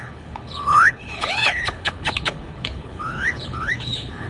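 Indian ringneck parakeet whistling and chirping: a rising whistle about a second in, a quick run of short chirps and sharp clicks, then two more rising whistles near the end.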